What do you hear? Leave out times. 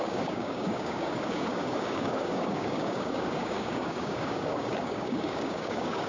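Choppy lake water sloshing and lapping close by, a steady unbroken wash of water noise.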